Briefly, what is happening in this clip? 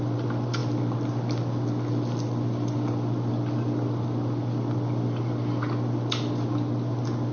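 Close-up eating sounds of a person chewing chicken wings: scattered wet smacks and clicks of the mouth and fingers, over a steady low hum.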